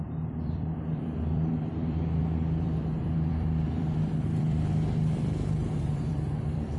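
An engine running steadily nearby: a low, even hum that slowly grows a little louder.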